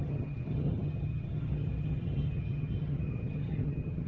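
Bristol Veloce 500's 471cc parallel-twin engine running while the motorcycle rolls through slow traffic, its pitch dipping and rising again about half a second to a second in, then holding steady.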